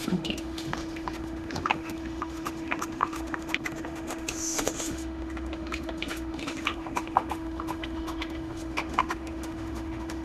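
French bulldog chewing sardine out of a metal bowl: irregular sharp clicks and smacks of eating, over a steady hum.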